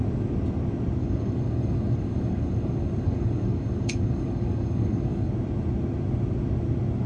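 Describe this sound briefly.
Steady cabin roar of an Airbus A330-203 on approach for landing: the General Electric CF6-80E1 turbofan and the airflow over the fuselage, heard from a window seat over the wing, with a steady hum through it. A few faint clicks.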